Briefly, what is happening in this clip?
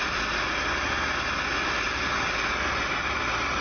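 MAPP gas hand torch burning with a steady hiss, its flame held on the metal body of a padlock.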